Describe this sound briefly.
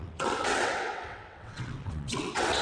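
Squash rally.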